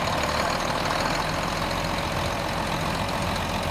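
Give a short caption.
John Deere 4840's turbocharged six-cylinder diesel engine running steadily at idle.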